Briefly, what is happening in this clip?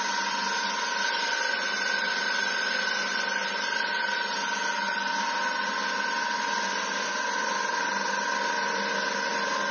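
Thread rolling machine running, its two dies rolling thread onto a long steel rod: a steady mechanical hiss with a constant whine.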